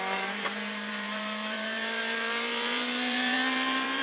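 Honda Civic rally car's engine heard from inside the cabin, pulling hard in one gear with its pitch climbing slowly as the car accelerates. A single short knock comes about two-thirds of a second in.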